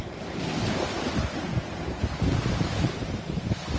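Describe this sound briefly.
Small waves washing up onto the sand at the shoreline, the hiss swelling and fading a few times, with wind buffeting the microphone.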